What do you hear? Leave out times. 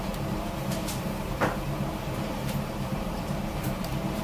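The car ferry's MWM diesel engine running steadily, heard as a constant low hum inside the wheelhouse.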